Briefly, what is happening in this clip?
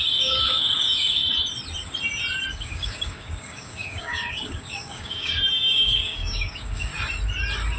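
Birds chirping faintly in the trees: a steady run of quick, downward-sweeping chirps, with a few longer held whistling notes, over a low uneven rumble.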